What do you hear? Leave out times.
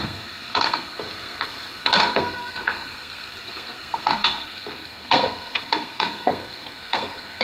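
A spatula stirring cima di rapa greens and onions in a sizzling non-stick pan. It knocks and scrapes against the pan about a dozen times at uneven intervals, some knocks leaving a brief ringing tone, over a steady sizzle.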